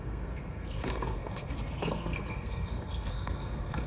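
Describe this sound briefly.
Tennis ball struck by racquets and bouncing on a hard court during a rally: a handful of sharp knocks.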